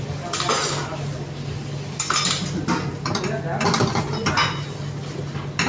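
Metal frying pan of stir-fry being tossed and shaken on a gas range's burner grate: bursts of metallic clattering and scraping every second or so, over a steady low hum.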